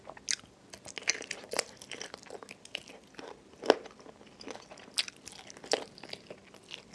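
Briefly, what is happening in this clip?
Close-miked eating: steady chewing with frequent short, sharp crunches as chicken feet and rice with crispy fried catfish are eaten by hand.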